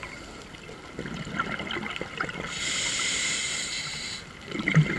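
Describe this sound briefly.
Scuba diver breathing through a regulator underwater.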